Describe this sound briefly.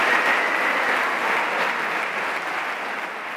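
Concert audience applauding.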